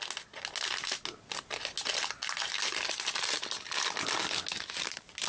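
Foil wrapper of a trading-card pack being torn open and crinkled by hand: a dense, irregular crackling all through.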